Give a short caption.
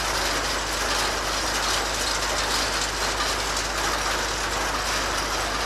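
An old hay bale elevator running steadily, its chain and slats clattering continuously as it carries small square bales up, with a tractor engine running under it.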